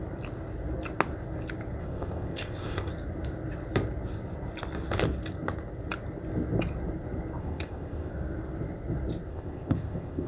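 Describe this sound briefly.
A person chewing and biting a meal of noodles, meat and rice.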